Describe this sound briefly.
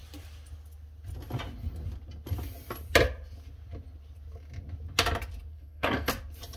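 Plastic and metal parts of a sink drain fitting being handled and fitted by hand, making irregular clicks, knocks and light rattles over a steady low hum.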